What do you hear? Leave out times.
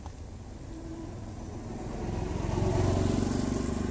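A CNG auto-rickshaw drives past on a wet street.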